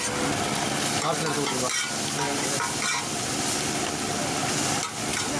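Metal spatula scraping and clacking on a large iron tawa as fish egg bhurji is stirred and chopped. Under it is a steady sizzle of frying, with sharp scrapes and taps coming irregularly.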